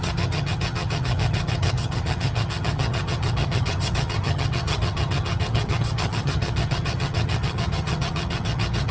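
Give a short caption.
Ghost-hunting spirit box, a radio scanning rapidly through stations, sweeping: hissing static chopped into rapid, evenly spaced pulses over a steady low hum.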